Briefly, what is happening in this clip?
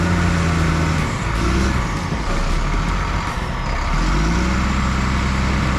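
Caterpillar D6M bulldozer's diesel engine running loud from the operator's seat, its note rising and falling as the machine works and takes load.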